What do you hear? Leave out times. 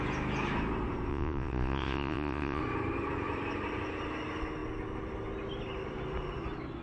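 A 1/10-scale RC truck driving, a steady hum whose pitch drifts gently up and down and fades a little as the truck moves away.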